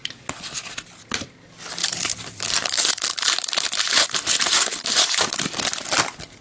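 Foil wrapper of an Upper Deck hockey card pack being torn open and crinkled by hand: a dense crackling that starts about one and a half seconds in and stops shortly before the end. A few light clicks come before it.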